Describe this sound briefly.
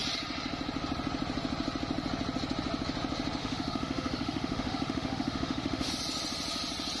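Engine-driven home-built circular saw bench running steadily while its blade rips a johar log lengthwise. The high cutting sound swells and eases a few times as the log is fed through the blade.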